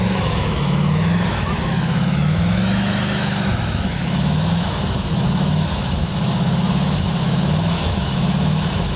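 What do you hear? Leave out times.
Modified off-road jeep's engine running loud and close, revving up and down repeatedly as the rig crawls over boulders.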